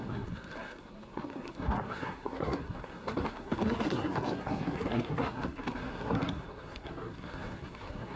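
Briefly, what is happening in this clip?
Trek Rail electric mountain bike riding fast downhill over a rough dirt and stone trail: tyres crunching and skidding over dirt, with frequent knocks and rattles from the bike over the bumps.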